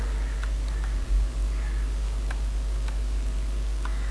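Steady low hum, with a brief low thump about a second in. A few faint clicks of computer keyboard keys come through as a command is typed.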